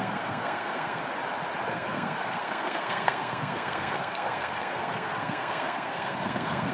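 Steady rush of river water flowing past, with a brief faint click about two and a half seconds in.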